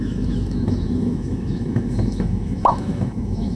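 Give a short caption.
Rainy outdoor ambience.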